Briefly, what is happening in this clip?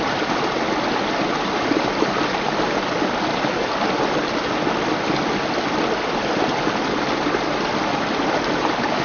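Creek water running steadily over rocks in a small spill, a continuous trickling and splashing.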